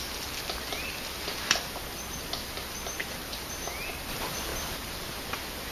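Forest birds calling over a faint steady background hiss. A short rising chirp comes twice, and a run of four brief high whistles falls in the middle. A few sharp ticks are scattered through it, the loudest a little past one and a half seconds in.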